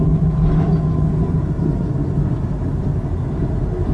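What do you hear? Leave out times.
Low, steady vehicle noise heard from inside a moving car's cabin.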